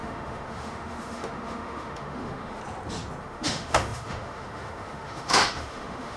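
Someone clambering out through a pickup truck's open driver's window: a few knocks and bumps of body and shoes against the door and cab in the second half, the loudest about four and five and a half seconds in, over a steady background hum.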